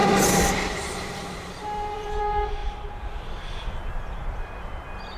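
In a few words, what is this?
electric train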